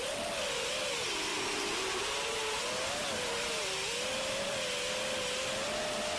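FPV quadcopter's electric motors and propellers whining, heard from a camera mounted on the drone itself. The pitch dips and climbs several times as the throttle changes, over a steady hiss of wind and propeller wash.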